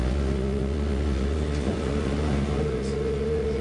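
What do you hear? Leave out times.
Diesel train heard from inside the carriage as it accelerates.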